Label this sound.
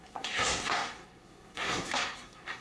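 door latch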